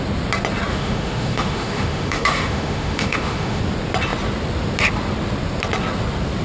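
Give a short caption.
Metal spoon clinking against the side of a stainless steel camp pot while stirring.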